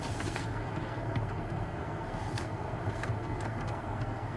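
Steady low hum in a car cabin with a few faint, scattered clicks from the steering-wheel radio buttons as the presets are scrolled through.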